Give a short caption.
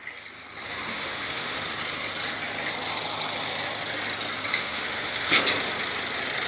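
Truck engine running steadily at idle.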